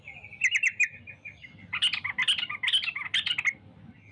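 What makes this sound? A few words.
bulbul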